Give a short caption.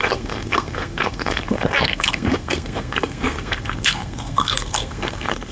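Crisp, crackly crunching and chewing of a square Cheez-It cracker-crust pizza, close to the microphone. Repeated bites and crackles follow one another all through.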